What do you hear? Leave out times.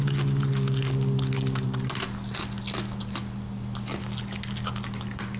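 Raccoon chewing dry cat food close to the microphone, many irregular sharp crunches of kibble, over a steady low hum.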